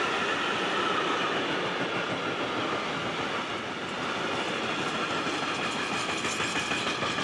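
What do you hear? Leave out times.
DB Class 185 electric locomotive and its mixed freight train passing close by.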